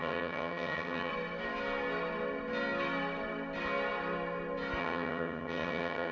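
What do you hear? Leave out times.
Church bells ringing: several bells struck over and over in a continuous peal, their tones overlapping and ringing on.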